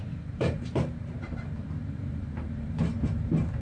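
A few light clicks and knocks as a tape measure is handled and set down on a table: two sharper clicks about half a second in, two more near the end.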